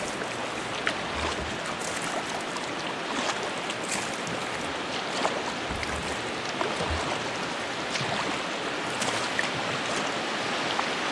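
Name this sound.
river water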